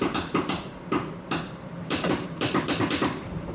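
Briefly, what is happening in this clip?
Repeated sharp clicks from the snowcat's starting circuit as the key is turned, irregularly spaced, with no engine cranking: the sign of a bad starter solenoid.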